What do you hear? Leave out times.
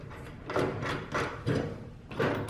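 Steel bolts, washers and nuts being fitted by hand through wooden wheelbarrow handles and the wheel's axle bracket. The sound is irregular clicks, rattles and knocks of metal hardware against metal and wood, coming in short clusters.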